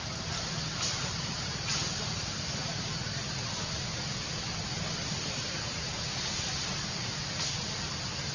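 Steady forest ambience: a constant hiss under an even, high-pitched insect drone, with a few faint ticks.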